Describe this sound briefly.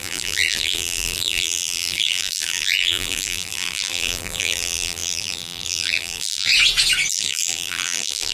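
A flock of budgerigars and cockatiels chirping and squawking with many short, high calls.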